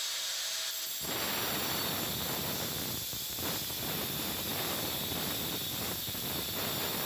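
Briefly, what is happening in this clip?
Handheld electric disc cutter cutting into a masonry wall: a loud, steady, high motor whine over harsh grinding.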